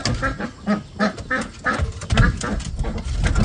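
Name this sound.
bamboo strips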